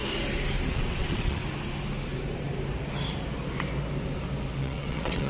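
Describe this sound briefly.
A steady, low engine hum from a vehicle running close by, with scattered sharp metallic clicks and knocks from work on the motorcycle engine.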